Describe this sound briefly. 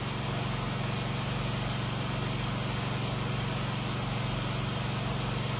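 Steady low hum with a constant hiss, unchanging throughout: background noise picked up by the microphone setup.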